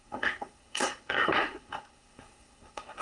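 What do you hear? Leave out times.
Sharp clicks and knocks of a laptop's magnesium-alloy chassis frame being handled.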